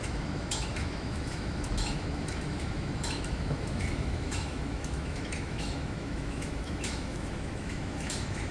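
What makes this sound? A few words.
crossing signal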